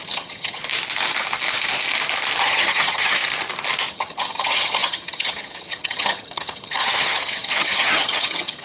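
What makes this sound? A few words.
plastic bag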